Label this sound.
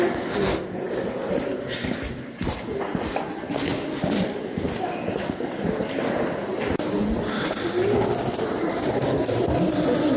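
crowd voices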